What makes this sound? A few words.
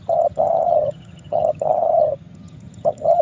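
dove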